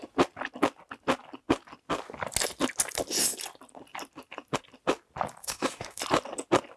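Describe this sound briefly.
Close-miked eating of Carbo Buldak stir-fried instant noodles: wet chewing with a run of small clicks, broken by several longer slurps of the saucy noodles.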